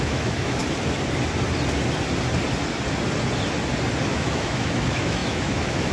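Steady rain falling, an even, unbroken hiss with no distinct events.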